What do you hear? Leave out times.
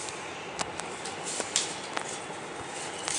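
Handling noises.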